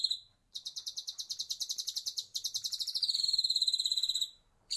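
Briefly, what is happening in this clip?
White-rumped shama singing.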